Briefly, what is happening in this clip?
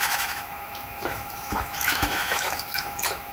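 Gold pan and classifier being worked under water in a tub of muddy water while panning paydirt: quiet dripping and small splashes.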